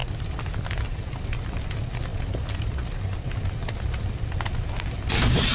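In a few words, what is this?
book page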